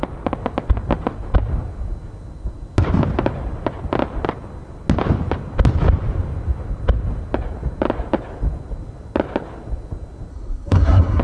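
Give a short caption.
Aerial firework shells bursting in quick succession.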